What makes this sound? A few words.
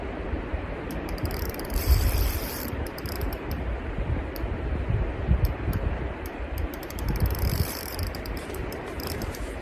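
wind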